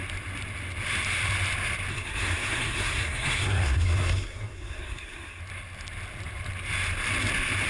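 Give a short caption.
Skis running through powder snow.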